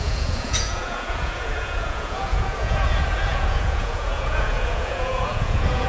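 Football stadium ambience: a low rumble with scattered distant voices and shouts from players and spectators while a corner kick is being set up.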